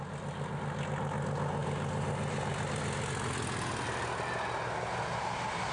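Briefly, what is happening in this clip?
Class 37 diesel locomotive's English Electric V12 engine working under power as the train approaches at speed.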